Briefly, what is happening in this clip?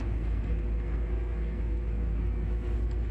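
Forage harvester running under load as it chops corn with the kernel processor engaged, heard from inside the cab: a steady, loud machine drone with a deep rumble and several constant tones.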